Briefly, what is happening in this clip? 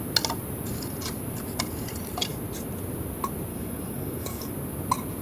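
Scattered light clicks and knocks of split firewood pieces being handled and set against one another on gravel.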